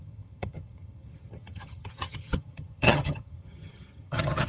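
Metal costume jewelry clinking and rattling in a wooden box as a hand rummages through the pile. Scattered light clicks build to a dense clatter near the end.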